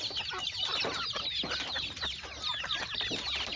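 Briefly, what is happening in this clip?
A flock of young chickens clucking and chirping with many short, overlapping calls.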